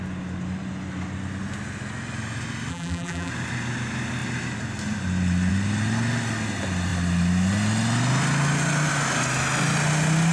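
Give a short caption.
Off-road 4x4 engines labouring under load through deep mud.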